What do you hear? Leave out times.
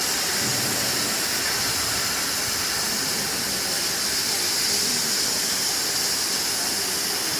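Oxy-fuel cutting torches on a CNC profile gas cutting machine hissing steadily as they burn through steel plate.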